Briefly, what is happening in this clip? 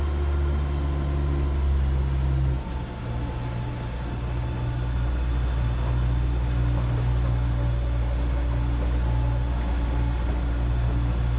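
Outboard motor on a small inflatable boat running steadily under way.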